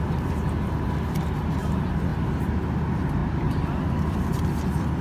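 Steady cabin noise of a Boeing 737-800 in cruise, heard inside the cabin: a constant low rush of airflow and drone from its CFM56-7B engines.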